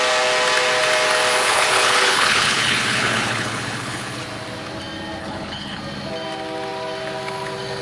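Multi-note train horn blowing two long blasts: the first over a loud rushing rumble and ending about two seconds in, the second starting about six seconds in and still sounding at the end.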